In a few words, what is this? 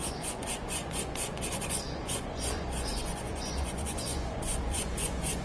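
nail file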